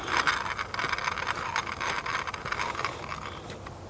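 Measuring wheel rolling across asphalt, its counter ticking rapidly and faintly. The ticking stops near the end.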